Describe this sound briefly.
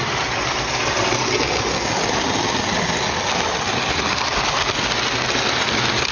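Märklin model trains running on the layout's track: a steady clattering rumble.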